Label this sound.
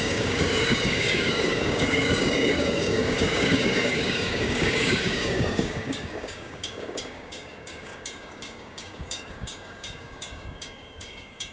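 train horn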